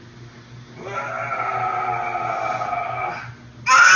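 A baby's long, drawn-out vocal "aaah", starting about a second in and held steady for over two seconds before dipping slightly in pitch, then a sudden louder squeal right at the end.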